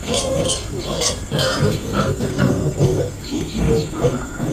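A pen of young piglets grunting and squealing, with the loudest calls in the first two seconds.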